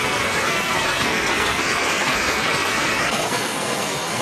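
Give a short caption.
Rushing floodwater and heavy rain, a steady loud roar of water.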